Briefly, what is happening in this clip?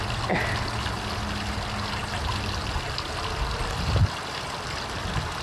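Water running steadily through the narrow stone-edged channel of a man-made backyard waterfall and stream.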